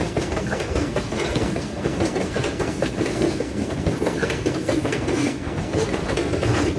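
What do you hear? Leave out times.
Freight cars of a passing Reading & Northern freight train rolling by close at speed: a steady rumble with quick clicking and clanking of the wheels on the rails.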